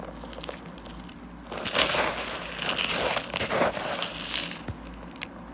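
A hand raking through and scooping up a bowl of mothballs and loose mothball crystals: gritty crunching and rustling in a few bursts from about one and a half seconds in, with small clicks.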